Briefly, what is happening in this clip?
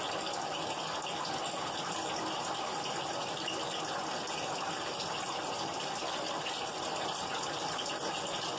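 Steady, unbroken rushing of running water, even in level throughout.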